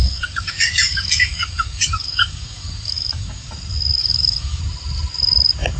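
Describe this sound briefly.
Forest canopy sounds.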